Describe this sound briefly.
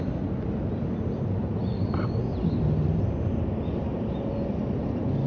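Orange-and-white cat snoring in its sleep.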